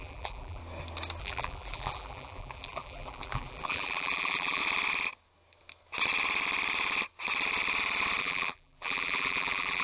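Footsteps and rustling through dry brush and twigs for about four seconds. Then an airsoft gun fires four long full-auto bursts at close range, each about a second or so, each a fast buzzing rattle.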